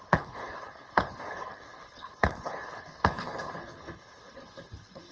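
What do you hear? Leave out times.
Gunshots on an outdoor range.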